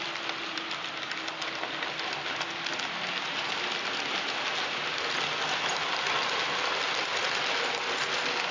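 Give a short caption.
HO-scale model freight cars rolling past on the layout track.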